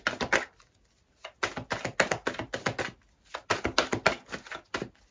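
Rapid, light clicking and tapping in three quick bursts with short pauses between them.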